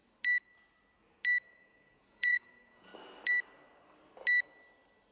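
Countdown timer giving short, high beeps once a second, six in a row, counting down the last seconds before the start signal.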